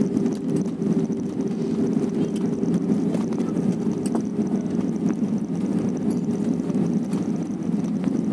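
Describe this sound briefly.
Airliner cabin noise over the wing during landing.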